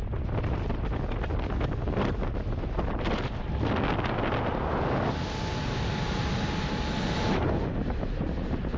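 Airflow buffeting the microphone of a skydiver's body-mounted camera during descent under an open parachute canopy: a steady, dense rush, heaviest in the low end and changing with gusts. A faint steady tone sounds for about two seconds midway.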